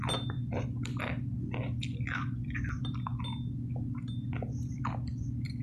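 Close-up chewing of green olives and pickled jalapeño slices: an irregular run of wet, crunchy bites, with a few light clinks of a metal fork against the ceramic bowl.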